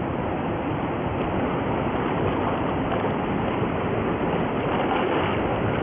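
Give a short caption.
Steady rush of water released through Kaw Dam's open spillway gates, churning as whitewater in the river below.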